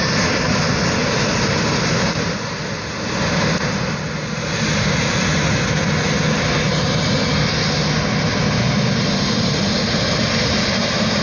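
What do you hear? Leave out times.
Boeing 787 Dreamliner's twin jet engines spooling up to takeoff thrust.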